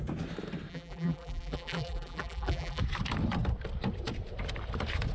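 Quick, irregular knocks and taps over a low rumble, typical of a freshly caught whiting flapping against the bucket it has just been dropped into.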